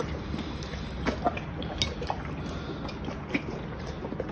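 A dog licking and smacking its lips after eating fish: scattered small, wet clicks over a faint low room hum.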